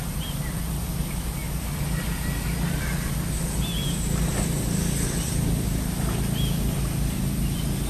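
Outdoor ambience: a steady low rumble with a few short, faint, high bird chirps scattered through it.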